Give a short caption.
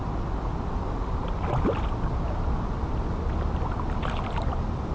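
Steady low rumble of wind on the microphone.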